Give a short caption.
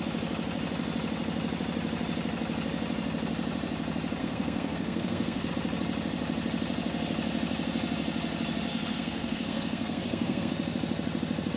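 Band saw resawing a mahogany block into boards: a loud, steady machine drone with a fast, even pulse as the blade cuts through the wood.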